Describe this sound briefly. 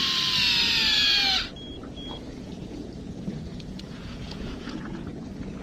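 Electric jigging reel's motor winding with a high whine that slowly drops in pitch.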